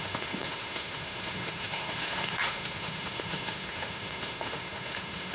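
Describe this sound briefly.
Steady high-pitched drone of forest insects.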